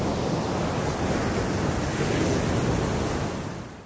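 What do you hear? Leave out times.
Rushing ocean surf, steady with no tune or beat.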